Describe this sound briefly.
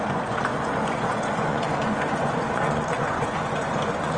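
Heavy rain falling steadily, with many separate drop hits ticking through it.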